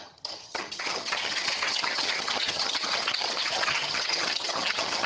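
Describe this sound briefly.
A class of young schoolchildren applauding.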